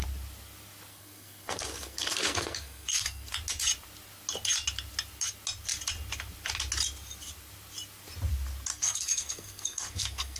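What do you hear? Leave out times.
Partly dismantled Husqvarna 44 chainsaw body being handled and turned over by gloved hands: irregular light clicks, knocks and rattles of its plastic housing and metal parts, over a low handling rumble.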